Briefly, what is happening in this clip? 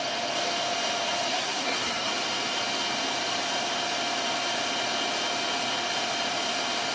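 Metal lathe running steadily with a constant whine while a carbide-insert tool turns a pin held in the chuck.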